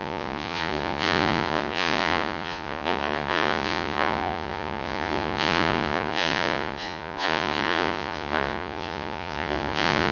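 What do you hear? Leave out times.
Wire handle making machine for milk cans running, forming wire handles in a repeating cycle.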